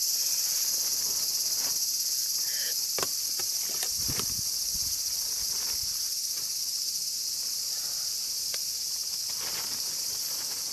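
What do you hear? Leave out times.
Steady high-pitched chorus of insects.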